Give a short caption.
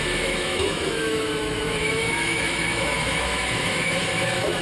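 iRobot Scooba 230 robotic floor scrubber running with a steady motor whir.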